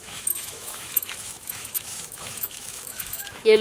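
Stone roller rubbing and scraping over a flat stone grinding slab (ammikal), grinding a wet paste of green chillies and seeds, a soft steady gritty scraping. A woman starts speaking near the end.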